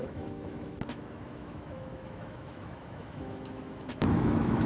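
Jet airliner cabin noise in flight: a steady engine and air drone. About four seconds in it jumps suddenly much louder and fuller.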